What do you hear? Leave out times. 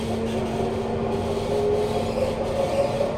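Kawasaki Heavy Industries C151 metro train's GTO-VVVF traction motors whining as the train accelerates.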